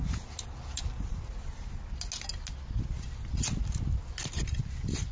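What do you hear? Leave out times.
Small metal hand fork digging into and turning over stony garden soil.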